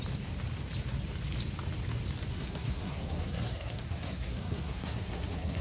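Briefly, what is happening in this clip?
Outdoor pond-side ambience.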